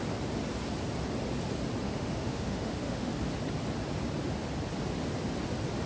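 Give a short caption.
River rapids: white water rushing steadily around boulders, a constant loud rush.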